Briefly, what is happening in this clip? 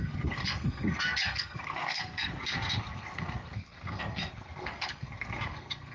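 Geared borewell pump lifting winch at work, its gear teeth and ratchet pawl clicking irregularly as the rope and pump pipe are hauled up out of the borewell.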